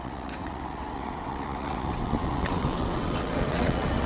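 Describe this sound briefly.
A road vehicle passes close by.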